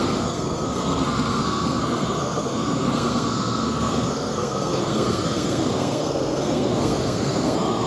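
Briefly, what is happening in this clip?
Propane roofing torch burning steadily as it heats the underside of a roll of torch-on cap sheet: a loud, even rushing of flame.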